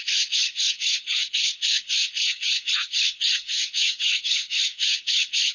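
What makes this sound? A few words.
bird call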